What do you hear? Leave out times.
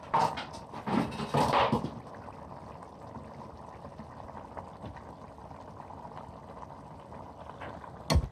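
Thick mutton karahi gravy bubbling and sizzling in a steel pan, a steady crackle.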